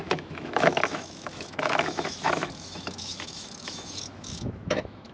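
Scattered light clicks and taps of plastic door trim and window-switch parts being handled, with a rustle that fades out about halfway through.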